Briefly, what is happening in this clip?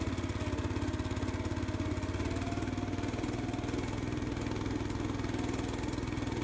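Old Cub Cadet garden tractor engine running steadily just after a cold start, having sat unused for about a month.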